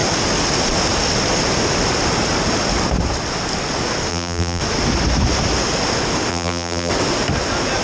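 Steady rush of whitewater rapids pouring over rocks, with a few dull thumps from about a third of the way in.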